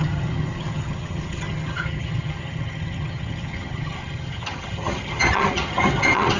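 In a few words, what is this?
diesel engine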